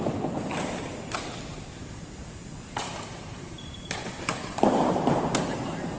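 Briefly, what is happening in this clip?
Softballs being thrown back and forth in a gym: repeated sharp knocks and thuds as balls are caught and hit the wooden floor, ringing in the hall.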